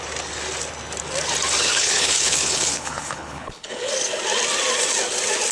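Axial SCX10 RC rock crawler's electric motor and geared drivetrain whirring as it crawls over rock, loudest about two seconds in. The sound breaks off abruptly a little past halfway and then picks up again.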